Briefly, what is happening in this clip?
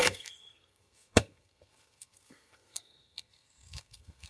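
Digging by hand in hard, stony ground: a tool striking and scraping soil and stones in sharp, irregular knocks.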